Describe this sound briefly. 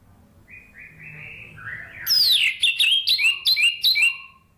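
Orange-headed thrush singing: about six loud phrases of quick falling whistles and rapid repeated notes.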